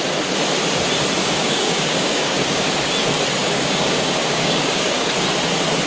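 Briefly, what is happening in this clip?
Steady outdoor background hiss of open water and woods.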